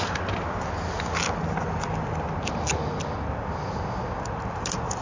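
Light scattered clicks and rustles of a vinyl sticker being handled and pressed onto a dump trailer's side, over a faint steady low hum, with two sharper clicks near the end.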